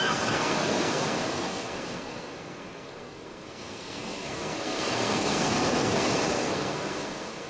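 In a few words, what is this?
ocean waves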